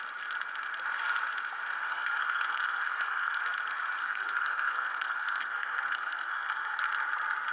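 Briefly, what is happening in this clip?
Underwater reef crackle: a dense, steady patter of tiny clicks typical of snapping shrimp on a coral reef, over a steady mid-pitched hum.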